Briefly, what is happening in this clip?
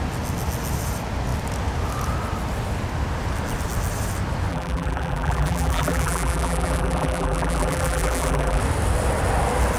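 Bush crickets (katydids) stridulating in the grass.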